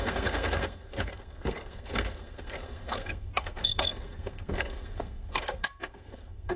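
Bernina Artista 200 sewing machine embroidering with rapid, even needle strokes that stop about half a second in. Scattered clicks follow, with a short high double beep about three and a half seconds in.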